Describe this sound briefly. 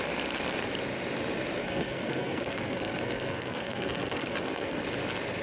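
Buell 1125R's V-twin engine running under way, mixed with steady wind and road noise.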